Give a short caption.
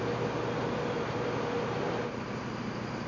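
Steady engine drone with a constant low hum, typical of fire trucks and their pumps running at a fire scene.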